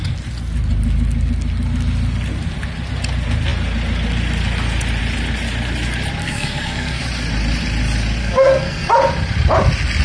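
Steady low rumble of a motor vehicle. Near the end, three short barks from a dog, about half a second apart.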